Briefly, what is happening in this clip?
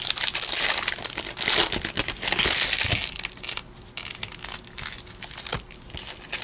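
Foil trading-card pack wrappers being torn open and crinkled by hand, in repeated bursts of crackling with a few sharp clicks.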